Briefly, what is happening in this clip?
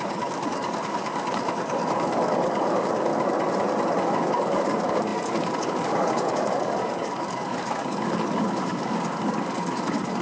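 5-inch gauge miniature Krauss steam locomotive running under way, its exhaust beating in quick, even chuffs.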